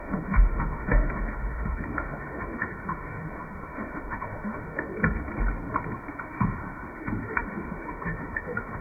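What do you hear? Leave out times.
Hot-spring water splashing from a bamboo spout into a stone foot-bath basin, with feet stirring the water, slowed down so it sounds faint, low and muffled.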